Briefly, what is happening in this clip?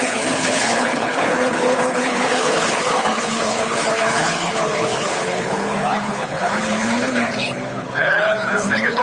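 A pack of autocross cars racing on a dirt track. Several engines rev and change pitch over one another, with tyre and gravel noise underneath.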